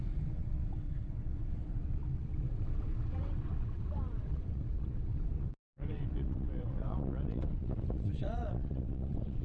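Fishing boat's engine running steadily, a low drone with wind on the microphone. The sound cuts out completely for a moment about five and a half seconds in, then the engine drone resumes with indistinct voices over it.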